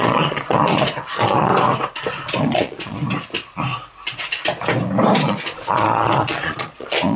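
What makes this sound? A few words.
dog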